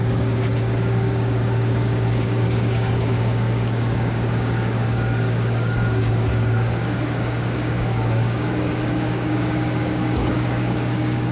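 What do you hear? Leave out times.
A heavy diesel engine running steadily.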